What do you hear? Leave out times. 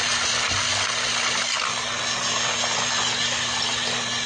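Battery-powered toy train's motor and gears running with a steady rattling whir and scattered clicks.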